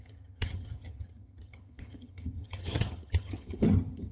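A cardboard trading-card box and its packaging being handled as it is opened: a sharp click, then rustling and crinkling about three seconds in, and a heavy thud near the end, the loudest sound.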